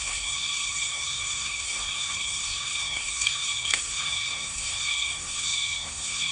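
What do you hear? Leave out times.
Steady chorus of insects, a high-pitched drone that pulses slowly and evenly, with a few soft clicks and rustles of pineapple crowns being handled and set into dry straw mulch.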